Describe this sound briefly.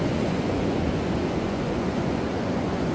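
Ocean surf breaking and washing up a flat sandy beach, a steady wash of noise without distinct separate waves.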